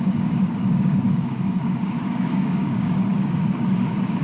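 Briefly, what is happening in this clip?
Steady low rumble of outdoor background noise with a faint, steady high tone running under it.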